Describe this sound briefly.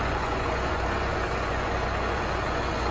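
International DT466 turbo diesel engine idling steadily.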